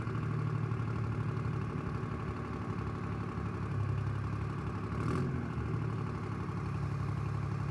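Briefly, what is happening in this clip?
Nodwell 240U tracked carrier's engine idling steadily.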